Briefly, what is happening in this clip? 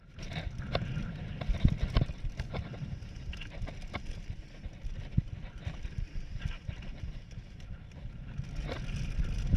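Mountain bike riding fast down a dirt and gravel singletrack: tyres running over the trail with a steady low rumble, and frequent sharp knocks and rattles from the bike over bumps.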